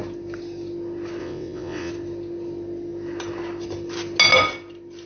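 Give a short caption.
Metal cutlery clinking and scraping against a cut-glass bowl as a chopped vegetable salad is tossed, in irregular clinks with a few short pauses.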